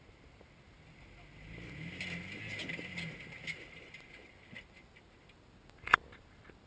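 Off-road Jeep crawling over rocks: its engine runs up for a couple of seconds, with tyres grinding and crunching on rock and gravel, then a single sharp knock near the end.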